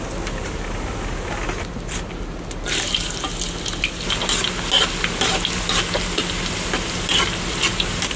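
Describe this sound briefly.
Deep frying in a wok: hot oil sizzling and bubbling, with a metal utensil stirring and clicking against the pan.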